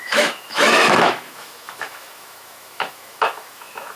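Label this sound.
cordless drill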